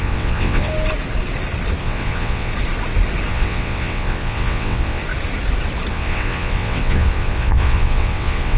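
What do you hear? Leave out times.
Wind buffeting the microphone and water washing along the hull of a small sailing dinghy under way.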